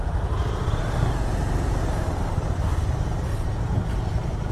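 Motorcycle under way: a steady low rumble of engine and riding noise.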